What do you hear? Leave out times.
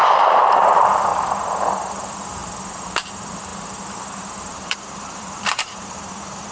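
A 9mm Glock 26 pistol fires about seven single shots at uneven gaps, each trailed by an echo rolling off over the range. Between the shots come lighter clicks and clacks as the pistol is handled; the gun, worn and dirty from being dragged, keeps hanging up on this magazine.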